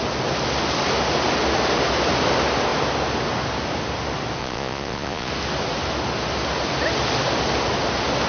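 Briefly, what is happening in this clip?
Low waves breaking and washing up a flat sandy beach.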